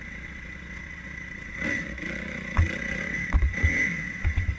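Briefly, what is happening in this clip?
Kawasaki KX-F four-stroke dirt bike engine pulling hard up a rocky climb, with the bike jolting and clattering over loose stones.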